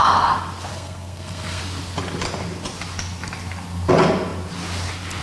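A woman draws in one deep breath, then holds it, leaving only faint room sound with small clicks. About three and a half seconds in there is a single sharp knock.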